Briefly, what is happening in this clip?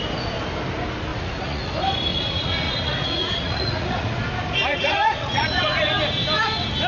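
Busy street traffic with vehicle horns tooting several times over people's voices.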